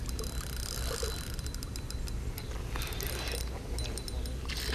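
Spinning fishing reel handled, giving quick light mechanical ticking and clicking in two short runs, over a steady low rumble.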